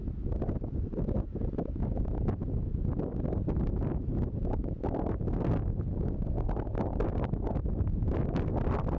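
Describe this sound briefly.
Wind buffeting the microphone of a camera on a moving bicycle: a loud, gusty rumble, heaviest in the low end.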